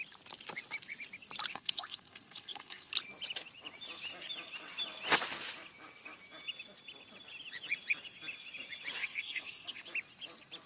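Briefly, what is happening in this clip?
A group of ducklings peeping constantly in short high chirps, many overlapping. A few brief sharp noises break in.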